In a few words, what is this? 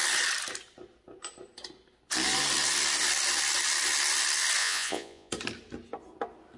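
cordless ratchet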